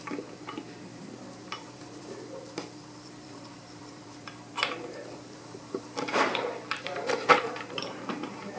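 Small metal screws and a metal upright bar clinking and scraping against a plywood chair shell as the screws are started by hand. Scattered light clicks at first, then a busier spell of handling and rubbing a little past the middle.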